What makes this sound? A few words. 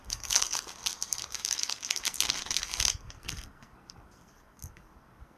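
plastic packaging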